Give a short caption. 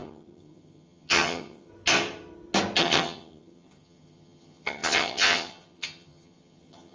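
Hammer tapping on metal at a motorcycle swing-arm pivot, driving a part into place. It comes in about nine short bursts of quick, light blows.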